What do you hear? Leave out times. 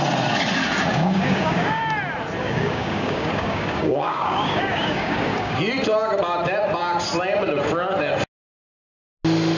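Diesel pickup trucks at full throttle pulling a weight-transfer sled.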